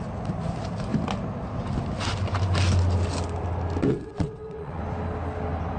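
Cardboard bait boxes being handled by hand: flaps and boxes rustling, sliding and knocking, with one sharp thud a little before four seconds in.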